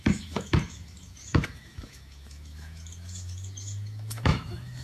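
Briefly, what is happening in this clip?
Giant inflatable tennis ball being batted up into the air by hand: a series of sharp smacks at uneven intervals, about nine in all.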